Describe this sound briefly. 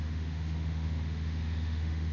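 Light aircraft's piston engine and propeller droning steadily in flight, heard inside the cockpit, with a low, even hum that stays at one pitch throughout.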